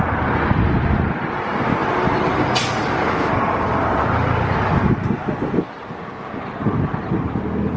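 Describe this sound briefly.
Steady vehicle traffic noise, a continuous rushing haze.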